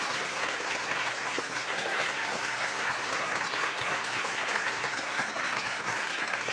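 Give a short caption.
An audience applauding steadily, recorded from within the crowd on a portable cassette recorder.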